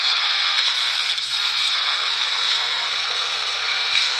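Hitachi TH-620 pocket transistor radio, freshly recapped, playing a loud, steady hiss of static through its newly fitted speaker, with a click at the start.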